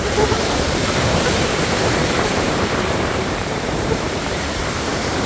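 Sea surf washing onto the shore: a steady rushing hiss that swells about half a second in and then eases back.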